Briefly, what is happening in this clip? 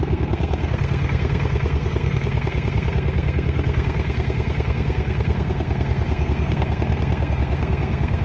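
BCS three-wheel reaper binder's Greaves 10 HP engine running steadily under load while harvesting.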